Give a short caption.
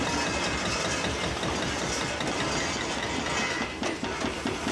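Liebherr R954C demolition excavator's jaw attachment crunching reinforced concrete and steel rebar, with rhythmic metallic clattering and thin squeals of metal over the running machine.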